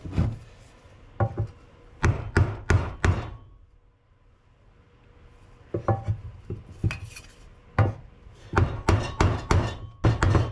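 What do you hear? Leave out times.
Claw hammer striking a wooden block held over a new timing cover seal, driving the seal into its bore in the Pontiac 350 timing cover. The blows are sharp wooden knocks in quick runs.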